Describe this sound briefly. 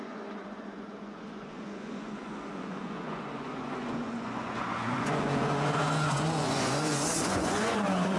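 Rally cars at racing speed driving past one after another, their engines revving hard, the pitch climbing and dropping through throttle and gear changes.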